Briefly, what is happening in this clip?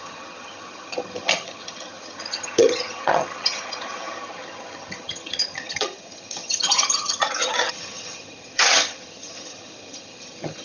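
Ice cubes clinking in a stemmed wine glass.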